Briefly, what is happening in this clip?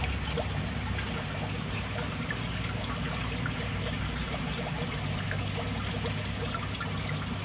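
Water trickling steadily into a crab fattening tub from a PVC pipe outlet, over a low steady hum.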